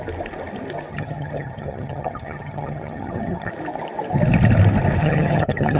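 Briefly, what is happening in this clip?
Scuba diver breathing through a regulator, heard underwater.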